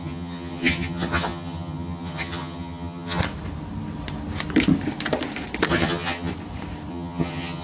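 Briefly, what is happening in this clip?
A small bell on a kitten's toy jingling faintly in short, repeated bursts as the kitten bats and chews it, with scattered light taps and scuffs.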